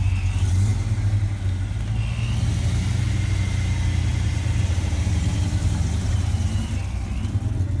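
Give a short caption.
Car engines idling with a deep, steady rumble, among them a Dodge Charger SRT's V8.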